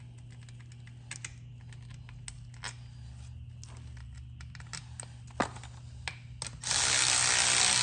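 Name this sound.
power ratchet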